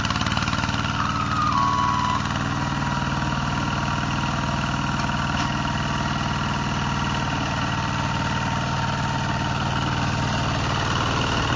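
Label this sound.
tractor engine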